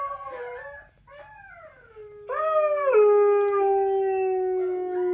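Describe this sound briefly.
Two Siberian huskies howling together: long, wavering howls that slide up and down in pitch.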